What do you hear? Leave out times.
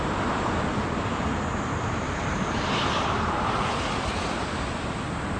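Steady outdoor rushing noise of road traffic.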